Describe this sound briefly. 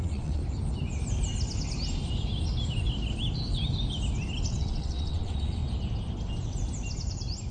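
Birds chirping and trilling, with quick runs of falling notes, over a steady low outdoor rumble.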